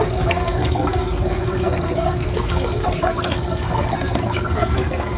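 Excess water from a drip-irrigation return pipe running steadily into a plastic bucket, splashing and trickling, with the water pump's faint steady hum underneath.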